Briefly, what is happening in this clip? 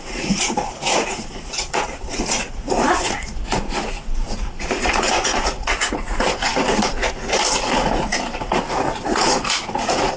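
Cardboard toy box being opened and its clear plastic packaging tray handled, giving a continual irregular crinkling, rustling and clicking.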